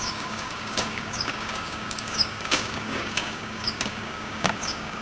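A small bird repeating a short, high chirp that falls in pitch, five times at about one-second intervals. Three sharp knocks fall in between, over a faint steady hum.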